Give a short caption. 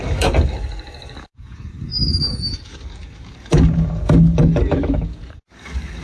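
Cab door and fittings of a JCB 3DX backhoe loader clunking and knocking as they are handled: a series of separate knocks.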